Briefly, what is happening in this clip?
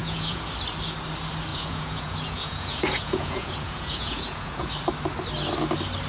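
Birds chirping repeatedly in short calls over a low steady hum.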